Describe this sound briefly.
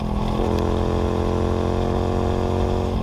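Honda VTR250's V-twin engine running under way through an LCI short stainless muffler with the baffle removed, heard close to the muffler.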